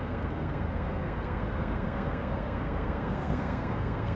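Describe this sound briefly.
City street ambience.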